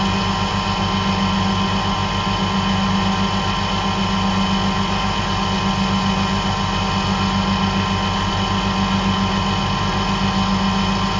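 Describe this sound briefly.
Small wood lathe running steadily at speed, a steady motor hum with a strong low tone, as a wax finish is buffed onto a spinning wooden pen blank.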